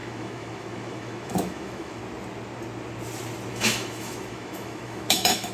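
Metal strainer and utensils clinking against a stainless steel pitcher: one clink about one and a half seconds in, another near four seconds, and two quick ones just after five seconds, over a steady low hum.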